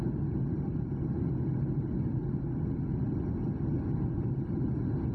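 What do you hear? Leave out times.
Steady cabin drone inside a jet airliner in flight: engine and airflow noise, mostly a low rumble with an even hum in it, unchanging throughout.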